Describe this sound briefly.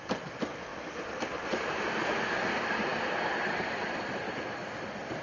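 A Tatra T6A2 tram passing on the track.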